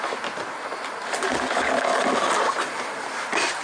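Rustling and scuffing as a person climbs in over a window sill, with a couple of dull bumps, then one sharp knock near the end.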